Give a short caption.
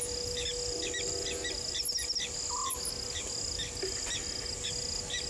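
Night chorus of crickets and other insects chirping steadily.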